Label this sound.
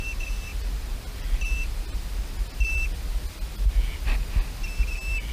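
duck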